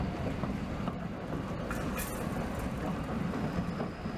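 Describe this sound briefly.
Historic FVV 'Bengáli' articulated tram running on wet street track: steady wheel-on-rail rumble and running noise, mixed with the hiss of traffic on the wet road.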